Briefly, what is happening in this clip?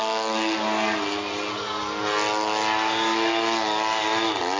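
Large radio-controlled aerobatic airplane's engine and propeller running in flight, its pitch swooping down and back up sharply a few times as it throttles and passes.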